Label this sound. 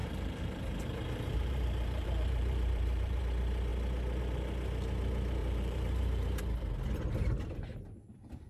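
vehicle engine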